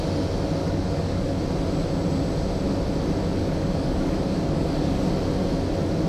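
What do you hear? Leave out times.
Cessna 208B Caravan's Pratt & Whitney PT6 turboprop engine and propeller running steadily, heard inside the cockpit: an even drone with a few faint steady tones above it.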